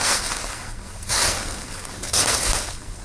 Chaumont-Gistoux, Belgique - Dead leaves
Walking in a thick mat of dead leaves in a quiet forest.
Chaumont-Gistoux, Belgium